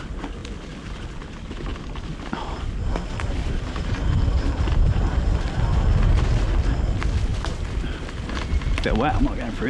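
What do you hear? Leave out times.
Wind buffeting the microphone over the rumble of an electric bike riding fast on a rough woodland trail, with scattered knocks from bumps and debris thrown up by the tyres.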